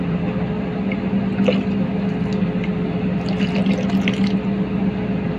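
Cornstarch slurry poured in a thin stream into boiling chicken-and-bacon pan juices in a stainless steel pot, splashing for a second or so in the second half, to thicken the sauce. A steady low hum runs underneath.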